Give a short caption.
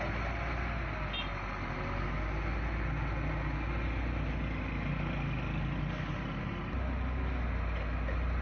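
Concrete mixer truck's heavy diesel engine running steadily, a continuous low engine noise.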